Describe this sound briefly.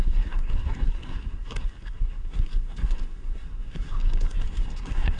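Mountain bike rattling and clattering over a rocky singletrack descent, with many quick knocks over a steady low wind rumble on the microphone.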